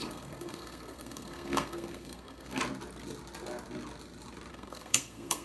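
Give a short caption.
Beyblade spinning tops in a plastic stadium.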